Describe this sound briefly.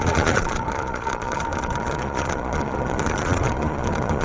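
Wind and road noise from an electric bike ridden at speed on a paved road, with a thin steady high whine throughout and a few brief knocks from bumps.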